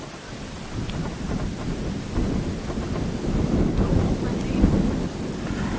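Wind buffeting the camera's microphone: a low, uneven rumble that grows somewhat louder over the few seconds.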